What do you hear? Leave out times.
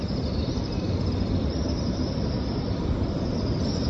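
Steady outdoor ambience: a low rumble with a faint high-pitched chirring over it.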